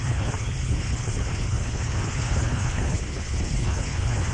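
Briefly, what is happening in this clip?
Steady wind noise buffeting the microphone of a motorcycle rider's camera at riding speed in rain, a loud even rush that is heaviest in the low end.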